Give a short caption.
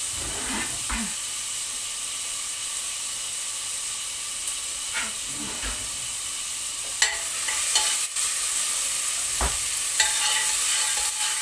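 Grated carrot frying in oil in a stainless steel pot, a steady sizzle.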